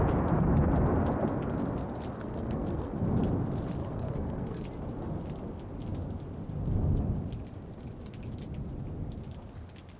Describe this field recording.
sudden thunderstorm on solstice evening, the drain can't take all the water, (Sony PCM D50 120°)